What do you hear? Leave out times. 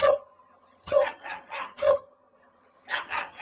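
German shepherd puppy barking in short, high yaps, mostly two to four in quick succession, repeated in bursts with brief pauses between.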